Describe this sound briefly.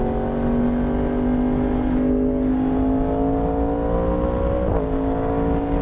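Yamaha R1 sport bike's inline-four engine running at highway speed, with wind rushing over the microphone.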